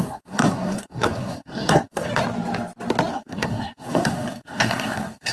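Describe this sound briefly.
Small plastic bottles and tubes being set into a plastic storage bin.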